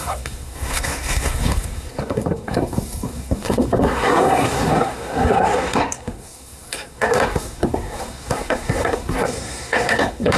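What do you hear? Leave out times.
Steel sine-plate parts and bolts clinking and scraping as the bolts are turned in with a T-handle hex key and the plate is handled on the workbench: irregular metal clicks and rattles.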